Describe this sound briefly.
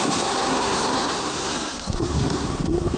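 Wind rushing and buffeting over the camera microphone while snowboarding downhill, mixed with the hiss of the board sliding and scraping across snow. The rush swells and eases unevenly as the rider turns.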